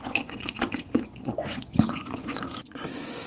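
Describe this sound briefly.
Wide glass noodles in spicy tteokbokki sauce slurped up close to the microphone, a dozen or so wet slurps with chewing in between.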